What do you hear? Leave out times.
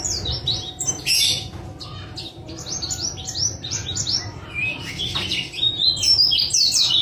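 White-eye (pleci) singing.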